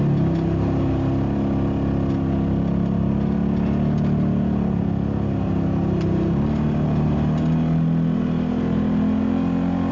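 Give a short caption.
Side-by-side UTV engine running under way, its pitch falling and rising as the machine slows and speeds up.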